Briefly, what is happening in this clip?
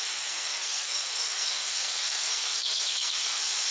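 Steady high-pitched electrical buzz from a camera microphone plugged in backwards, which recorded no real sound.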